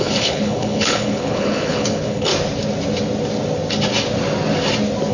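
Light metallic clicks and taps of a hex wrench and a Shimano Sora rear derailleur as the derailleur is unbolted from a steel bike frame, a few separate clicks with the sharpest about a second in, over a steady faint hum.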